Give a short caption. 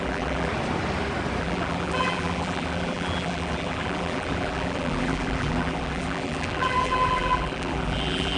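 Steady road-traffic rumble with several short vehicle horn toots.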